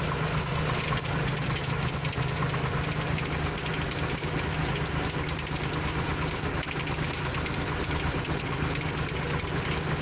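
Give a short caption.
Tractor engine running steadily as the tractor drives along, heard from inside the cab: an even, unchanging low hum with no change in speed.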